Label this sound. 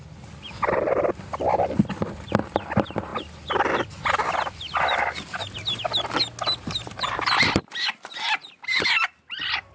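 hen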